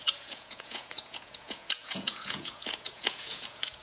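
Close-up chewing and biting of crunchy spicy food in chili oil, with irregular crisp clicks several times a second.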